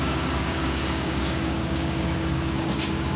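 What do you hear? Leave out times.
Tow-behind brush chipper's engine running steadily at working speed, with a few sharp cracks as brush goes through.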